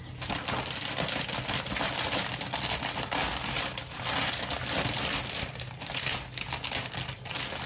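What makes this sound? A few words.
plastic wrapping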